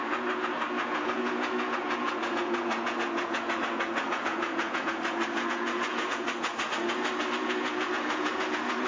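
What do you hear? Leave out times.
A 2-8-0 steam locomotive's whistle blown as a chord in several long blasts with short breaks between them. Under it is the steady rapid beat of the locomotive's working exhaust as it approaches.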